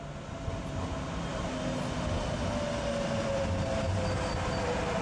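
Docklands Light Railway B92/B2K train pulling in alongside the platform. Its running noise grows louder, with a whine that falls steadily in pitch as the train slows.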